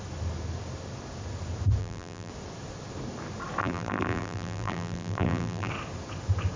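Scattered knocks and thumps: one heavy thump about one and a half seconds in, two sharper knocks a few seconds later, and a quick run of light thumps near the end.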